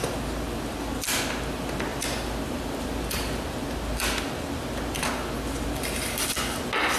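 Claw hammer striking a wooden 1x6 board about once a second, seven sharp knocks with the last but one the loudest, denting the wood to give it a distressed look.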